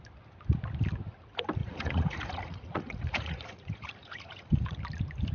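Water lapping and slapping against the hull of a small boat, with wind buffeting the microphone and scattered knocks and clicks.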